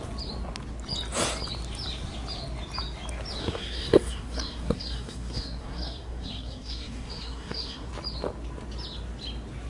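A small bird chirping steadily, a short falling chirp two or three times a second, with a few faint clicks and a brief rustle as food is handled.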